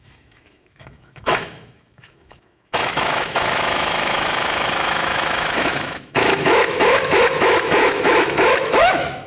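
Pneumatic impact wrench hammering out a wheel-bearing mounting bolt: a short knock about one and a half seconds in, then one steady run of about three seconds, then a string of short trigger bursts, about four a second, until the bolt comes free.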